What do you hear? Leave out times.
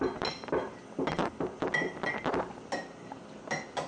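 Cups and dishes clinking and knocking together during dishwashing at a sink: many sharp, irregular clinks, some ringing briefly.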